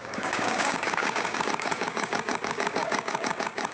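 Airsoft gun firing on full auto: a long, even string of rapid shots, about ten a second, starting about half a second in.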